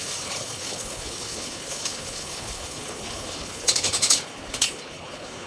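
Onions and ginger-garlic paste frying in hot oil in a pressure cooker, a steady sizzling hiss. About three and a half seconds in comes a quick rattle of clicks, then one more click half a second later.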